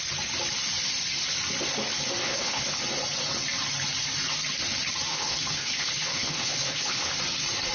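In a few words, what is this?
water tap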